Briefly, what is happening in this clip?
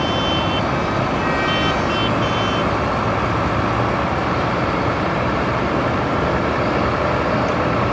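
Many farm tractors' diesel engines running together as they pull ploughs: a dense, steady din with a constant low hum.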